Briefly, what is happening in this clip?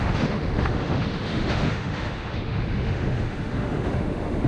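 Wind buffeting the microphone of a camera riding on a moving bicycle: a steady, low, rumbling rush of noise.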